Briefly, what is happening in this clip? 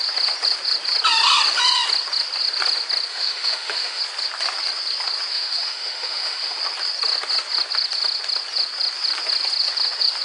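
Steady, finely pulsing chorus of insects.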